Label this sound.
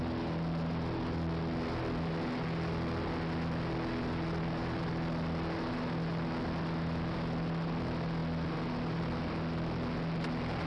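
aircraft engine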